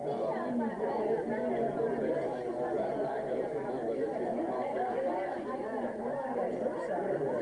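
Crowd chatter: many people talking at once in a room, no single voice standing out.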